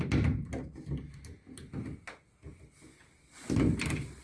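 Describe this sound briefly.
Hand screwdriver driving the mounting screws of a duplex receptacle into a plastic electrical box: scattered clicks and scrapes of screw, metal strap and box.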